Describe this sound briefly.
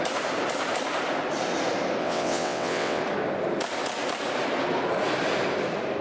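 Airsoft pistol firing a rapid, irregular string of shots, sharp cracks in pairs and quick clusters, as the shooter engages targets through wall ports. A steady rush of background noise runs underneath.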